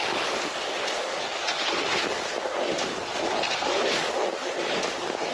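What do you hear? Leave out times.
Cross-country skis scraping and gliding over hard, granular snow, a steady dense crackle of many small irregular scrapes.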